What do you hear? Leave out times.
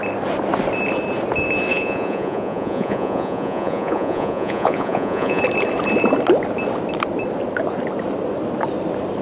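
Steady rush of a shallow mountain stream.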